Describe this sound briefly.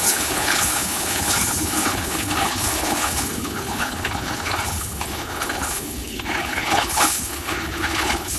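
Crushed-stone ballast pouring out of a hand-pushed miniature-railway hopper car onto the track.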